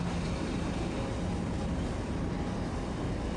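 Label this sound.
ship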